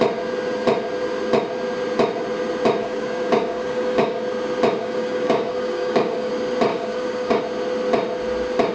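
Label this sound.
UV disinfection robot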